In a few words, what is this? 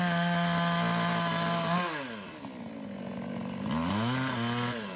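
chainsaw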